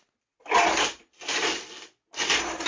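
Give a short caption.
Heavyweight combat robot running on a very low battery, driven in short jerks on a gritty concrete floor.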